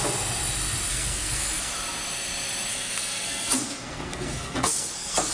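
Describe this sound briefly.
Machine-shop background noise.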